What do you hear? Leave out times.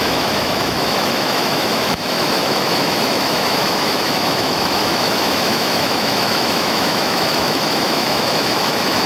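Whitewater rapid rushing and churning steadily, a loud continuous roar of fast water over rocks.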